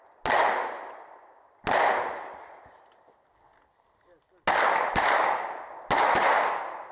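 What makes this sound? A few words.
pistol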